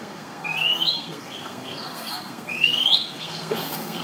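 A bird calling: twice a rising whistled note, each followed by a run of short, quick repeated notes.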